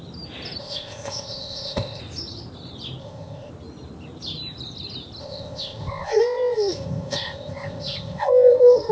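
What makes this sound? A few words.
human voice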